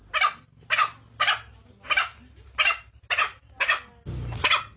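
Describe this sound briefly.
Green junglefowl lure call.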